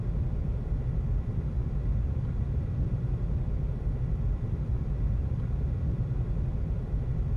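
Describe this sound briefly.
Steady low rumble of a car idling at a stop, heard from inside the cabin.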